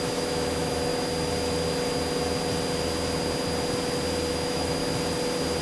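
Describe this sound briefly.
Steady drone of a Cessna 172's engine and propeller in flight, heard inside the cockpit as an even hiss over a low hum with a few constant tones.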